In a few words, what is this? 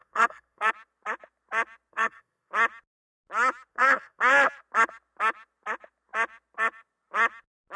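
duck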